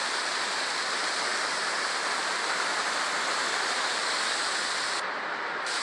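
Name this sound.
flowing water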